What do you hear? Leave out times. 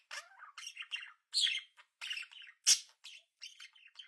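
Budgerigar warbling and chattering.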